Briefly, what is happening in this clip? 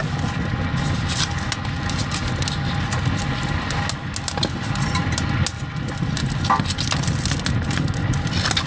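Firewood burning in an ondol firebox (agungi): a steady low rumble of the fire with frequent sharp crackles and pops from the burning wood.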